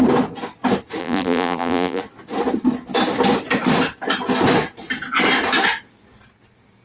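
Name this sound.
objects handled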